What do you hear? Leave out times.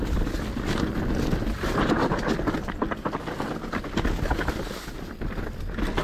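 Enduro mountain bike, a Commencal Meta SX v4, descending a rocky dirt singletrack: tyres crunching over gravel and stones with a constant clatter of rattles and knocks from the bike over the bumps. Low wind rumble on the chest-mounted camera's microphone runs underneath.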